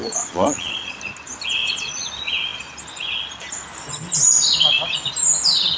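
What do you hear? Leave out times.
Several songbirds singing faintly. Their phrases overlap, with falling high whistled sweeps and runs of short repeated notes.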